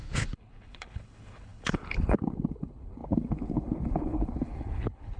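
A few sharp clicks, then muffled underwater sound from a submerged camera: a low rumbling water wash with scattered dull knocks and clicks.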